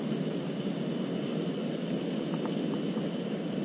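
Single-burner propane camp stove running under a steel frying pan, a steady, even roaring hiss with a faint high whine. A few faint ticks come about two and a half seconds in.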